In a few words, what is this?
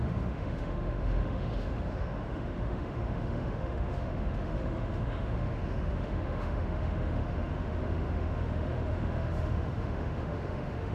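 diesel railcar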